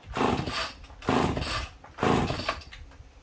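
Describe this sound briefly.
Lombard two-stroke chainsaw being pull-started on choke.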